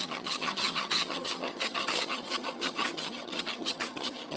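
Metal hand plane shaving a white oak board in quick short strokes, several a second, each pass a rough rasping scrape of the blade through the wood.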